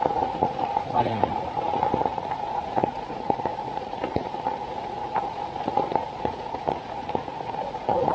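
Rain dripping and pattering, with many scattered sharp drip taps over a steady wash of noise; brief low voices about a second in.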